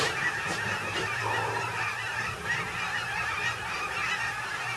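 A large flock of snow geese calling overhead: a dense chorus of many overlapping high honks, with no single call standing out.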